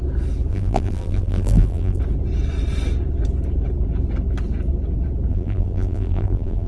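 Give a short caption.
Mouth sounds of chewing spoonfuls of fried egg and rice, with a metal spoon now and then clicking and scraping in a plastic container. A steady low hum runs underneath.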